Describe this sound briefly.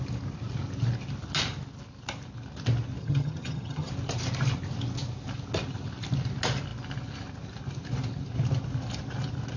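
Metal spoon stirring bamboo shoots in coconut-milk gravy in a stainless steel saucepan, clinking and scraping against the pot at irregular intervals over a low steady hum.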